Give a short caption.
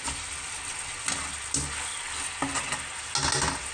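Chicken wings sizzling steadily in a wok as they fry in a fish-sauce glaze, with sharp clacks of a utensil against the pan as they are turned.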